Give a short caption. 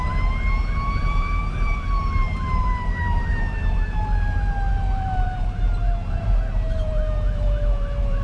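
Federal Q2B mechanical siren heard from inside the fire engine's cab. It winds up to a high wail.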